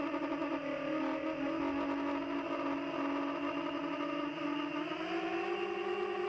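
Multirotor drone's motors and propellers giving a steady, loud whine that dips slightly about a second in and rises in pitch about five seconds in as the throttle changes.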